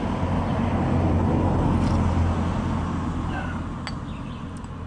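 A car passing on a road, its noise swelling to a peak a second or two in and then fading away over a steady low hum. A single light click comes about four seconds in.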